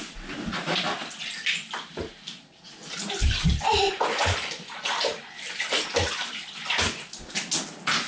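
Water sloshing and splashing in a small plastic bucket as hands dip into it and wring out a wet rag, in irregular splashes and drips with a few soft knocks against the bucket.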